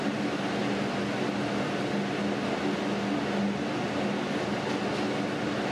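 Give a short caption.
Steak sizzling on a hot grill, a dense steady crackle over a constant low hum.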